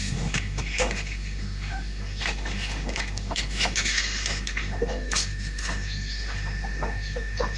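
Scattered light clicks and taps from old fishing gear being handled on a tiled floor: a spinning rod and spinning reels being picked up and set down.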